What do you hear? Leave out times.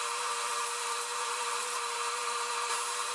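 Wood lathe running with a steady motor whine while a hand-held turning tool cuts a spinning cedar-and-blue-epoxy pen blank, giving a continuous scraping hiss.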